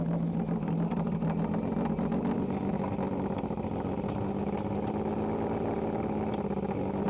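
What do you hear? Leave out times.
Yamaha XS three-cylinder engine of a custom-built bike running through a new exhaust.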